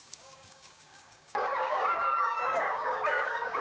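A pack of hunting hounds baying together, many voices overlapping, coming in suddenly and loud about one and a half seconds in.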